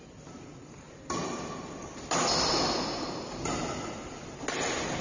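Badminton rackets hitting a shuttlecock in a rally: four sharp hits about a second apart, each ringing out in the hall's echo, the second one, a little past two seconds in, the loudest.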